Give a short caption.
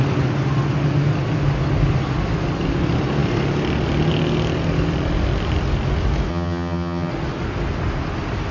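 City street traffic.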